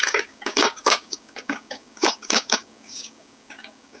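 Tarot cards being handled close to a clip-on mic: a string of about ten sharp, crisp snaps and rustles in the first three seconds, thinning out near the end.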